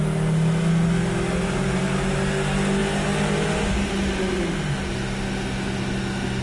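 Turbocharged Perodua Myvi engine running on a chassis dyno. Its pitch creeps up for about four seconds, then falls away about four seconds in and settles to a steady lower note.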